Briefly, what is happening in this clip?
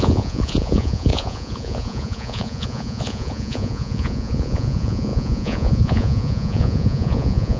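Wind buffeting the microphone aboard a small wooden boat under way on a lake, a gusty low rumble. A faint steady engine hum runs underneath, with scattered small splashes and knocks.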